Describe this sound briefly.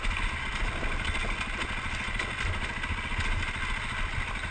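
Dirt bike engine running steadily as the bike is ridden over a rough, rocky trail, with scattered sharp ticks through it.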